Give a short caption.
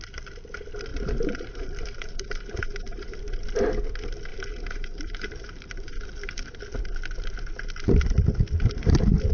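Underwater sound: a faint steady hiss broken by several short bursts of bubbling.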